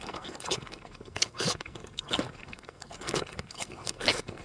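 Close-miked chewing and biting of fresh strawberries, crunchy mouth sounds at irregular intervals.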